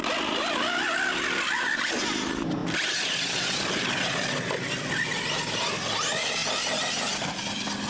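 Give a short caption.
Arrma Kraton 6S BLX electric 1/8-scale RC truggy driving hard over dirt: its brushless motor and drivetrain whine, rising and falling in pitch with the throttle, over a dense hiss of tyres on loose ground.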